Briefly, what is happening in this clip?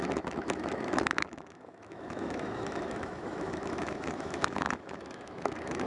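Riding noise picked up by a camera mounted on a moving bicycle: a steady rush of wind on the microphone and tyres on the road, with scattered sharp knocks and rattles from bumps.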